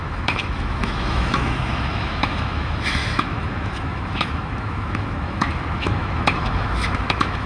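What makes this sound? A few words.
tennis ball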